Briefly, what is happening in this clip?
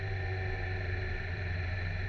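BMW K1300R's inline-four engine running at fairly steady revs while the motorcycle is ridden, heard close to the engine.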